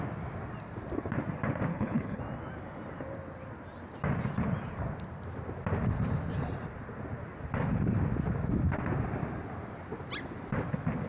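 Aerial firework shells bursting, a series of sharp bangs spaced a second or more apart, each followed by a low rolling rumble.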